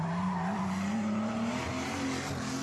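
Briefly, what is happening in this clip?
A drift car's engine revving up and down as the car slides, with its tyres squealing over it.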